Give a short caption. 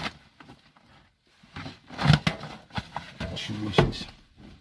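Plastic rubbish bags rustling and crinkling in irregular bursts as gloved hands rummage through them, with occasional knocks and scrapes of items being moved.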